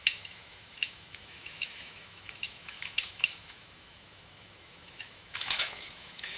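Small, sharp metallic clicks and ticks of a small screwdriver working tiny screws into a graphics card's metal mounting bracket, irregular and spaced about half a second to a second apart. A short stretch of softer rustling handling noise comes about five and a half seconds in.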